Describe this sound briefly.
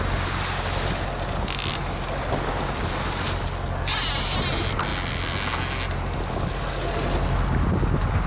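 A boat's engine running steadily under wind noise on the microphone and the wash of water.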